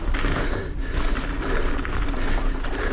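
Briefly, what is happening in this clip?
Mountain bike rolling fast down a rocky dirt trail: the tyres crunching over dirt and loose stones while the bike rattles with many irregular clicks and knocks.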